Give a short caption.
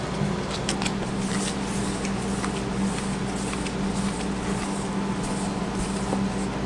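Steady hum of commercial kitchen equipment with a few sharp knocks and clatters from work at the prep counter.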